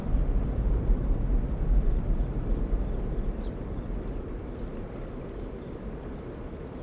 Under the airway, The plane landed, The plane was flying through, Zoom H2n MS+XY